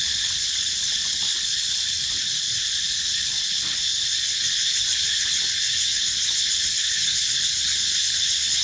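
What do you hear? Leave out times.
Dense, steady chorus of insects, high-pitched and unbroken.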